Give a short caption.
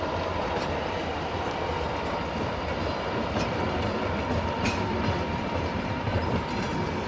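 Marub UAM-215 track maintenance vehicle shunting a railway crane wagon.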